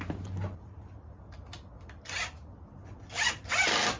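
DeWalt cordless drill run in short bursts into a wooden strip. After a brief burst, the bursts get longer and louder near the end.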